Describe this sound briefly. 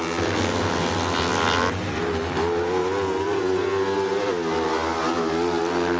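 Several motorcycle-engined sprint car buggies racing on a dirt track, their high engine notes rising and falling over and over as they accelerate and lift through the corner.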